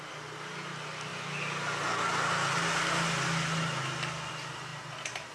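A road vehicle passing by: its noise swells to a peak about two and a half seconds in and fades away, over a steady low hum, with a couple of light clicks near the end.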